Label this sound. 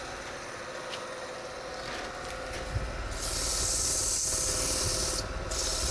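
sanding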